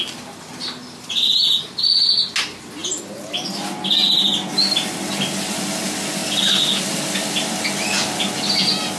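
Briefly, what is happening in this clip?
Motor of a bird seed and husk separator humming steadily.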